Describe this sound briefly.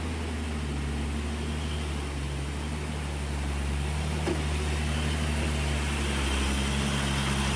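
Heavy diesel engine of a loaded Hino cargo truck running low and steady at slow speed, growing steadily louder as the truck comes close.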